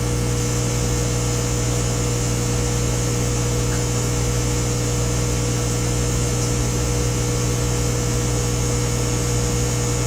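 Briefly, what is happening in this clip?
Steady low electrical hum with a faint high whine above it, unchanging throughout.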